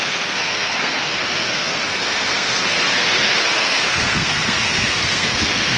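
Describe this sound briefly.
Steady hiss of surf washing on a sandy beach.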